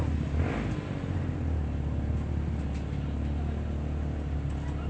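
A steady low engine hum, like a vehicle idling, with a few faint clicks over it.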